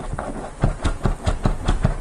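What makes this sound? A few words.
dog scratching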